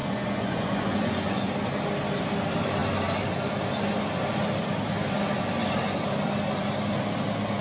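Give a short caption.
Heavy diesel engine running steadily under load as a Komatsu crawler dozer pushes a loaded log truck, with a few sharp knocks.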